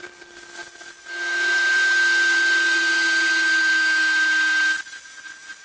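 Wire-feed welder arc crackling and hissing through one continuous weld bead of about three and a half seconds, starting about a second in and cutting off sharply when the trigger is released. A steady high tone runs beneath it, and a few light clicks come before it.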